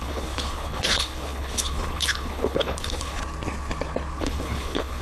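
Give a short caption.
Close-miked mouth sounds of a person eating a whipped-cream layer cake with a spoon: wet chewing with many scattered short clicks, over a steady low hum.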